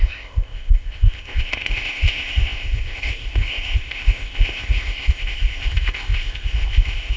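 Muffled knocking and rumbling as a handlebar-mounted camera is jolted on a fat bike rolling over packed snow. A high whine stops about half a second in, and a steady hiss sets in about a second in.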